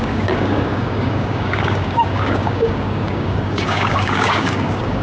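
Black swans courting on the water, making short splashes and sloshing as they dip and move. There are brief splashes about half a second and one and a half seconds in, a longer stretch of sloshing around four to five seconds, and another splash at the end.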